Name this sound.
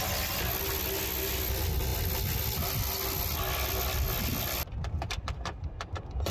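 electric ratchet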